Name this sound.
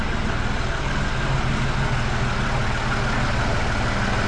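tractor engine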